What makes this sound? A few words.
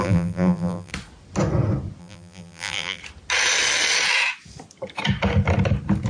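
toy screwdriver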